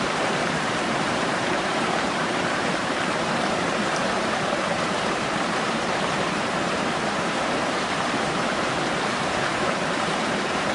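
Water pouring over a low weir into churning white water: a steady, unbroken rushing.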